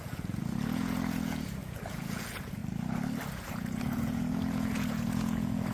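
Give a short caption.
Shallow stream water rushing and splashing around wading legs.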